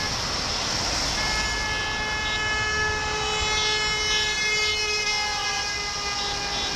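Several car horns held down together over the hiss of traffic on a wet road, starting about one and a half seconds in and fading out near the end, where shorter repeated toots begin. The horns come from passing drivers greeting the protesters lining the road.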